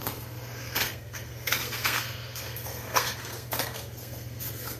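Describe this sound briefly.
Cardboard record mailer being handled and picked open by hand: faint, scattered scratching and rustling of fingers on cardboard.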